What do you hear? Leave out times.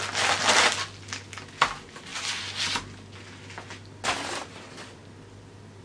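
Plastic poly mailer crinkling and rustling as it is torn open and a bubble-wrapped package is pulled out.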